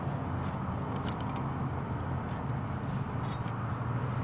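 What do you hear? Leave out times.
Steady low rumble with a faint hum under it, and a few faint clicks scattered through it.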